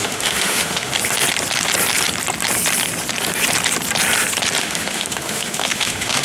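Irregular clicks, taps and rattles of a fishing landing net's hoop and handle being fitted together in a hurry, over a steady hiss.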